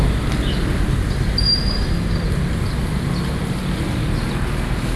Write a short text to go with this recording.
At the station exit, Bird calls, Traffic Sound, Binaural recordings, Sony PCM D50 + Soundman OKM II